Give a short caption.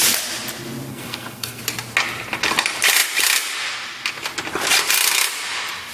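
Irregular sharp metallic clicks and clinks of a socket tool and the pillion pad's 10 mm mounting bolts being started into the fender, several in quick clusters.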